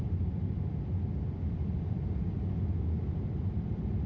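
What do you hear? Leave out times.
Steady low rumble of airflow and engines inside the cabin of a Boeing 787-8 airliner in flight.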